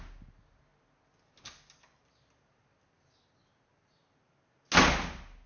Sound effects > Objects / House appliances
PORTA - DOOR - FORTE - HARD - HINGE - DOBRADICA - CHAVE - KEY - TRINCO - BATIDA - HIT - IMPACT - 1
porta - door - forte - hard - hinge - dobradiça - chave - key - trinco - batida - hit - impact
lock, door, close